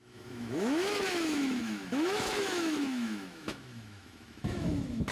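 An engine revved twice, its pitch climbing quickly and then sinking back slowly each time. A sharp click follows, then a sharp crack near the end.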